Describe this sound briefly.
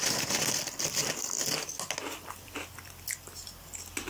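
Crunchchips roasted spare rib flavour crisps being bitten and chewed close to the microphone, with crisp, crackly crunching.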